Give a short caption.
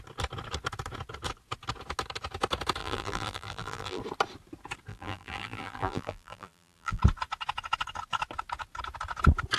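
Toothbrush bristles scrubbing the metal base plate and terminals of an electric kettle's heating element in quick, irregular strokes, with sharp clicks and knocks as the parts and spade connectors are handled. The scrubbing comes in several stretches with short pauses between them.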